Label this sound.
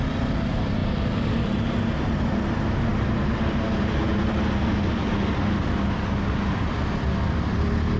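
engine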